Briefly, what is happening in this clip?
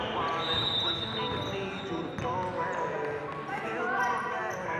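Live gym sound of a basketball game: a basketball bouncing on the hardwood and a hubbub of players' voices, echoing in the hall. It is broken by three brief gaps where clips are cut together.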